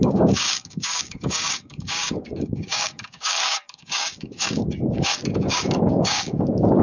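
Cordless impact driver hammering bolts tight on the belt pulley of an electric motor's shaft, in a series of short rattling bursts.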